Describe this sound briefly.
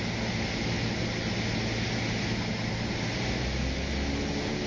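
Cessna 172's piston engine and propeller heard from inside the cockpit, running with a steady drone.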